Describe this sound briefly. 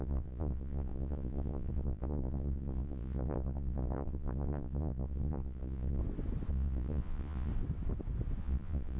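Wind buffeting the microphone outdoors: a loud, low, gusting noise that goes on throughout.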